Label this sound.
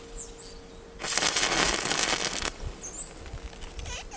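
welding arc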